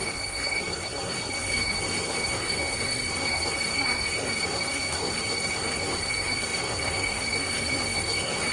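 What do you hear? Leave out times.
Aldi front-load washing machine in its final high-speed spin (set to 1200 rpm).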